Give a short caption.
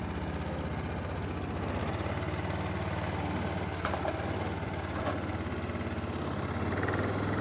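Small boat engine running steadily under way.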